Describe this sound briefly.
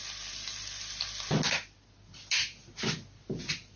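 Nunor bora cakes deep-frying in hot oil in a wok: a steady faint sizzle.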